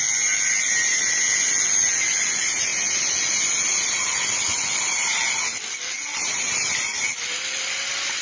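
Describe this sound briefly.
Electric angle grinder running with its abrasive disc grinding a stainless steel pipe elbow: a continuous high-pitched whine with gritty metal grinding noise, dipping briefly in level a few times.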